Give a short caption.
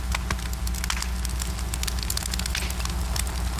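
Fire crackling in a glass-fronted fireplace: faint, irregular sharp pops and clicks over a low steady hum.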